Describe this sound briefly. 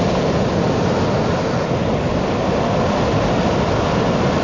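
Heavy ocean surf breaking and rushing, a steady wash of white-water noise.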